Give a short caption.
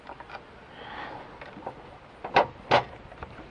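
Scattered clicks and knocks of a Ryobi miter saw's plastic handle and housing being worked by hand and screwdriver during reassembly.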